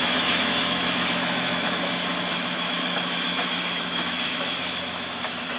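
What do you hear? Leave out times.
White Pass diesel locomotive hauling vintage passenger coaches past at close range.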